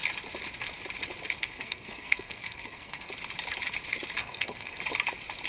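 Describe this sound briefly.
Underwater ambience picked up by a camera resting on the seabed: a steady crackle of many small clicks, with a faint steady tone underneath.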